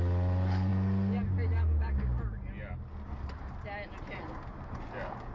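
Road and engine noise inside a moving car. It opens with a loud, steady low drone that starts abruptly and stops about one and a half seconds in.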